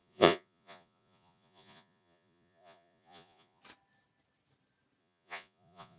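Tarot cards handled and shuffled by hand: faint rustling and light taps of the cards, with one sharp knock about half a second in.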